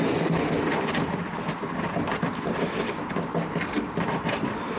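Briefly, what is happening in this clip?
Rubber fuel hose being worked by hand onto a scooter's fuel pump spigot: irregular small rubbing, scraping and clicking handling noises close to the microphone.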